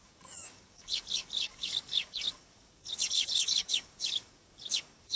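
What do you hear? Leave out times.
Eurasian tree sparrows chirping.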